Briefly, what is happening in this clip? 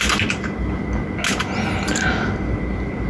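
A handful of separate clicks from a computer keyboard and mouse, as text is selected, copied and pasted.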